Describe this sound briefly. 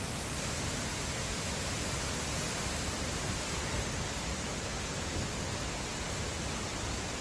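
Floodwater pouring through a dam's open spillway gates and churning in the river below: a steady, loud rush of water.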